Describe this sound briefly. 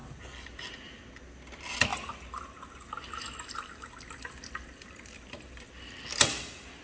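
Water running from a water purifier's tap into a plastic bottle as it fills. Two sharp clicks.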